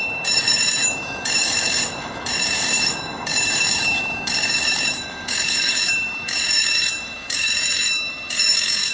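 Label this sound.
crossing bell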